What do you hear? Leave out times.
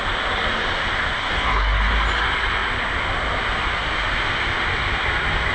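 A Milan Class 1500 'Ventotto' tram rolling slowly along its street track: a steady noisy rumble.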